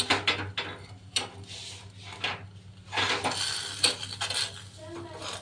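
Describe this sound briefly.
A metal spoon clinking and scraping against a small steel pot in irregular clusters while a thick flour paste is stirred as it heats on a gas burner, over a steady low hum.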